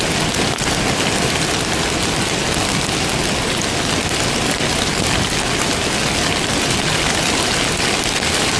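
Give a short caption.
Steady rain falling against a window, mixed with a crackling wood fire in a fireplace.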